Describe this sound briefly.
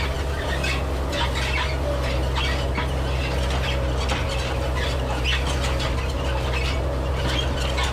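New Idea side-delivery bar rake working through hay, its spring-tined reel and drive giving a constant run of metal squeaks, clicks and rattles. Under it, the steady drone of the Farmall 806's six-cylinder diesel towing it.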